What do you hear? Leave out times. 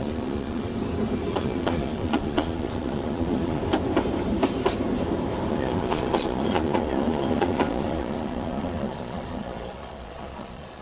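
A Ffestiniog Railway Double Fairlie narrow-gauge steam locomotive and its carriages running along the line.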